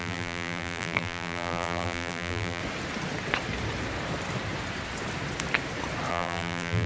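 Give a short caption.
Steady rain with low rolls of thunder swelling up several times, and a few sharp clicks scattered through it.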